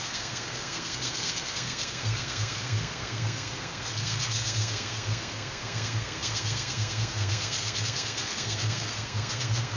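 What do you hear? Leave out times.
Soft pastel being rubbed onto paper with a sponge-tipped applicator: faint, repeated scratchy strokes.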